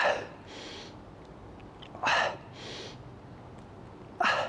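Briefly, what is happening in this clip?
A man's sharp, forceful exhalations, about ten of them, one with each repetition of a seated two-arm dumbbell hammer curl.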